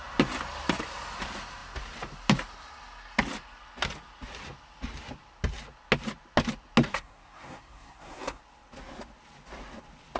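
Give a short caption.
Snow being cleared off a car's windshield and body.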